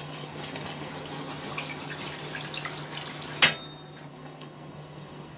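Tap running into a porcelain bathroom sink, water splashing as hands scoop it up. About two-thirds through comes one sharp clink, after which the splashing dies down.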